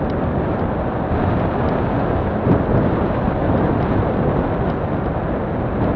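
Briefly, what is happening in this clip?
Steady rushing noise of wind on a handlebar-mounted action camera's microphone, mixed with bicycle tyres rolling on an asphalt path.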